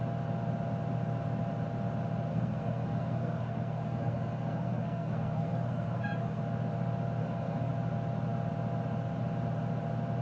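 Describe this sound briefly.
Steady electrical hum and fan noise from a Tektronix 4054A computer running.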